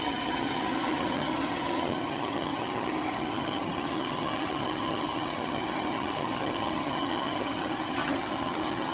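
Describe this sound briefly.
Steady hiss and hum of background noise with faint voices, no single event standing out.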